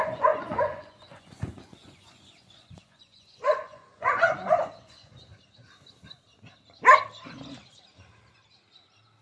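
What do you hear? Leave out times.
Dingoes making high-pitched vocal calls while playing, in three bursts.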